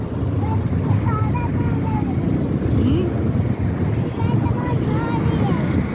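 Steady running noise of a motorcycle being ridden on a road, with wind rushing over the microphone.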